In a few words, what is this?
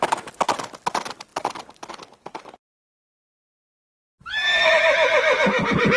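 horse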